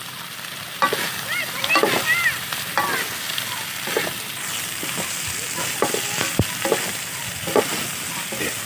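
Wooden spatula stirring and scraping chicken wings and vegetables in a metal wok, with clacks against the pan from about half a second in and one sharp knock past the middle. A low, steady sizzle of frying runs underneath.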